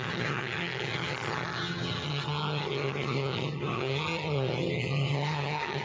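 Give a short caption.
Jet sprint boat engine driven hard, its pitch rising and falling repeatedly as the boat is throttled through the tight turns, over a steady rush of water spray.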